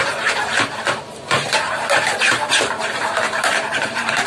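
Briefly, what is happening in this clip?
Spoon stirring a thin flour batter in a ceramic bowl.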